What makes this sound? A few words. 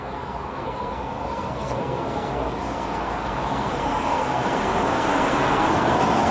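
car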